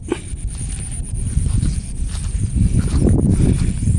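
Footsteps of someone walking through grass, with irregular low rumbling and thudding on the phone's microphone that grows louder over the last couple of seconds.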